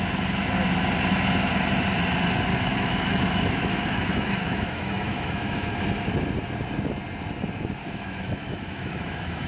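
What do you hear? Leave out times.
A small vehicle engine running steadily as it drives along a street, with road noise.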